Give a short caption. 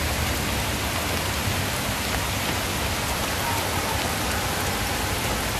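Rain falling steadily on trees, lawns and wet paved paths, an even hiss that does not let up.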